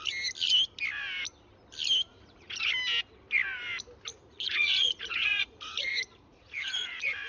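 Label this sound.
shrike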